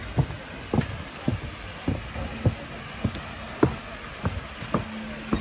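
Footsteps walking at a steady pace, a little under two steps a second, over a faint steady background hiss.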